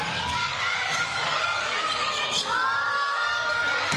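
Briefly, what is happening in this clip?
Girls' voices shouting calls and cheers during a volleyball rally.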